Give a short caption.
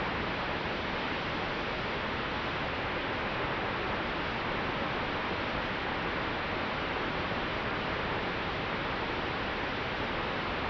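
Steady rush of wind and propeller wash on the onboard camera of an RC Maule model airplane in level flight, with a faint steady hum underneath.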